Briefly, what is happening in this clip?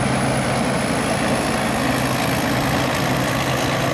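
Diesel engine of a tracked rice combine harvester running steadily under load as it harvests, with a thin high whine over the machine noise.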